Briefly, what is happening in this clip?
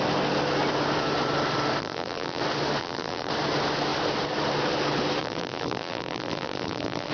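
Tour catamaran's engine running steadily under way, a constant low hum under a steady rushing noise.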